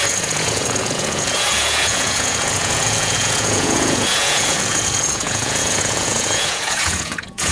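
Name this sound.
demolition hammer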